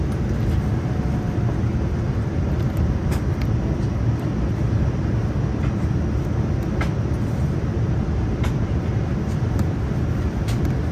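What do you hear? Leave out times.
Steady interior noise of a Boeing 787-9 airliner, a dense low rush of airflow and engine sound with a few faint clicks.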